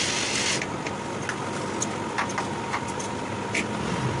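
Juki industrial sewing machine running steadily as it stitches fabric, with a few sharp clicks in the second half.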